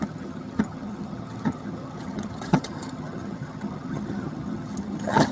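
Handling noises as a herring is unhooked over a plastic bucket of fish: a few light clicks and taps, then a louder cluster of knocks near the end. A low steady hum runs underneath.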